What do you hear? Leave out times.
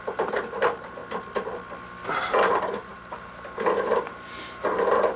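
Hand tool working on metal water-heater piping: a few sharp clicks.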